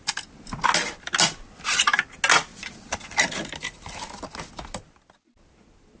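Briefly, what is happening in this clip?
Hands handling a cassette tape and unfolding its paper inlay card: sharp plastic clicks and paper rustling, two clicks standing out.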